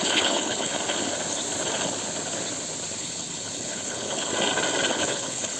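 Cleaning fluid fizzing and bubbling as it is forced by syringe through a Sparta combi boiler's clogged plate heat exchanger, foaming out of the opposite port. It makes a steady hiss throughout.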